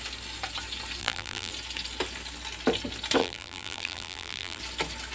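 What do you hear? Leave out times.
Chopped tomatoes, garlic and onion sizzling in hot oil in a wok while a spatula stirs them, with scattered sharp clicks and scrapes of the spatula against the pan.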